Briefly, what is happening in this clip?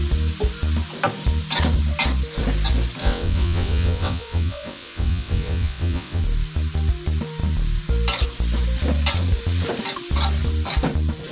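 Stir-fry sizzling in a metal wok, with a metal spatula scraping and clinking against the pan again and again as the noodles, vegetables and meatballs are tossed.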